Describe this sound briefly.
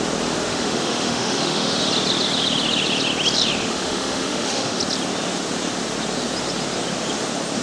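E57 electromechanical air-raid siren winding down after its test signal.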